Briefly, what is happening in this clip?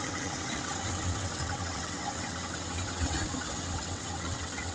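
A tractor-powered wheat thresher running steadily: the tractor engine's low, unevenly pulsing hum under a constant noisy rush from the working threshing machine.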